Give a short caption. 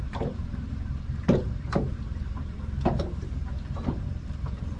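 Sportfishing boat on the water.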